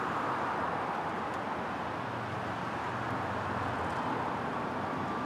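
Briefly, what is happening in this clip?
Steady road noise of a large pack of road bicycles rolling by, a continuous hiss of tyres and freewheels with no single sound standing out.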